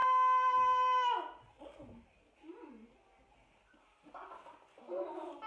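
A voice shouting one long, held "Go!" that lasts about a second and a half, the start signal of the countdown, followed by faint, scattered sounds and some voices near the end.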